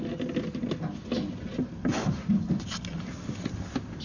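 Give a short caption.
Irregular clicks, knocks and scrapes of hand work under a car: a wrench on the manual transmission's drain plug and a plastic oil drain pan being handled beneath it.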